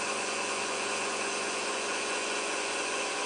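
Floë Induratec 636 drain-down compressor running steadily, building air pressure back up in the caravan's water pipes after a tap has been closed.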